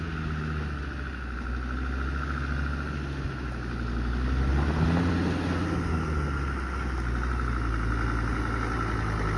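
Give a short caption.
Land Rover Defender's engine running at low revs as it crawls along.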